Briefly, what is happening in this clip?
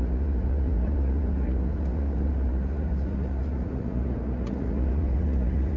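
Steady low road and engine noise of a moving car, heard from inside the cabin.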